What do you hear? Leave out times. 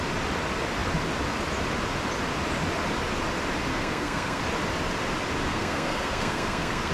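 Steady rushing background noise, even and unbroken.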